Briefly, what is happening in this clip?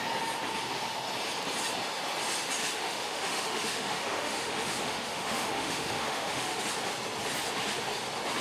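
JR Freight EF210 electric locomotive and its long train of container wagons passing at speed: a continuous rumble of steel wheels with rapid, repeated clacks as the wheels cross the rail joints.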